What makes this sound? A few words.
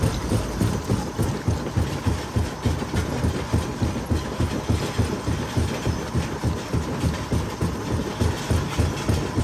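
jaw crusher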